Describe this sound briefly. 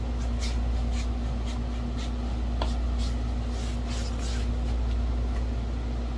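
Bristle paintbrush scrubbing paint across a primed canvas.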